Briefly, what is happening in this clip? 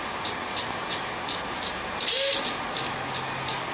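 Small hobby servo motor stepping slowly under PWM control.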